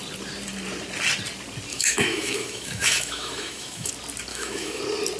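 Close-up eating sounds: soft wet chewing with scattered sharp mouth clicks and smacks, the sharpest a little past one and a half seconds in.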